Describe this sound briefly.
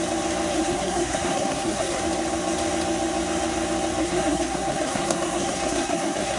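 Electric stand mixer running steadily on speed 2, beating cake batter, its motor giving an even hum.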